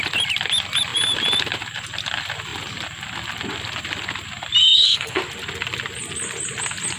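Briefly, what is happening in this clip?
Oriental magpie-robins fluttering and scuffling in a wire cage as a pair is introduced for breeding: repeated wing flaps and rustling against the bars, with short high chirps and trills.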